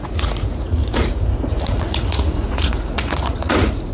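Close-up eating noises: a scattering of small crinkles and clicks as food and its plastic packaging are handled and eaten. The sharpest click comes near the end.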